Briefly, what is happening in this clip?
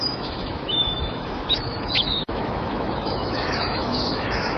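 Small songbirds chirping in short, high calls scattered over a steady background hiss.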